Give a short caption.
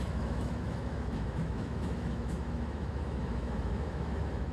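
Diesel locomotives of Norfolk Southern and BNSF rumbling past at low speed, their engines running steadily, with wheels clicking over rail joints.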